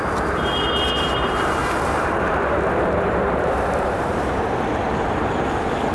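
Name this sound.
traffic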